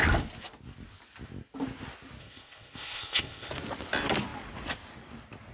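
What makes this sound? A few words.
door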